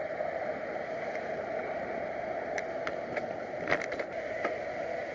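Steady rushing wind and road noise picked up by a bicycle-mounted action camera while riding, with a few sharp clicks, the loudest about three and a half seconds in.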